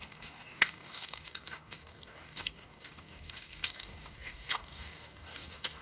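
Close-miked chewing of a mouthful of spicy glazed fried chicken: irregular wet mouth clicks and smacks, the sharpest about a second in and again around four to five seconds.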